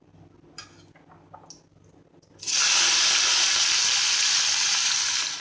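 Cumin seeds in hot oil in a kadai giving a few faint pops, then a sudden loud sizzle starts about halfway through as chopped onion hits the hot oil, easing off a little near the end.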